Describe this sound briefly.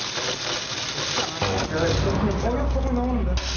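Many coins rattling through a mechanical coin-counting and sorting machine in a dense, continuous clatter.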